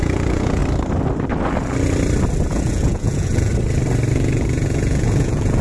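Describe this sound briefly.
Quad bike (ATV) engine running steadily while riding over sand.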